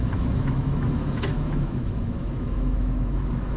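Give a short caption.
Truck's diesel engine running with a steady low rumble, heard from inside the cab while driving slowly.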